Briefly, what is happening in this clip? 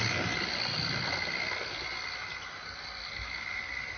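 OO gauge model of a Bulleid 'Spam Can' Pacific with a replacement motor, running round the layout with coaches: a steady, a little noisy electric-motor whine over wheels rumbling on the track.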